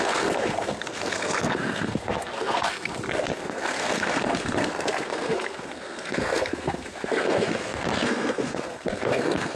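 Water sloshing and splashing close to the microphone as a hand works in the shallows at the bank, with scattered knocks and rustles of handling. It breaks off abruptly near the end.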